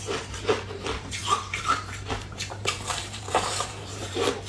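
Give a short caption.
A foam ice cake of freezer frost being bitten and chewed close to the microphone.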